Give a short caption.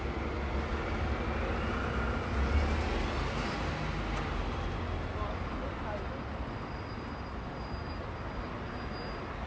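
Busy city street traffic.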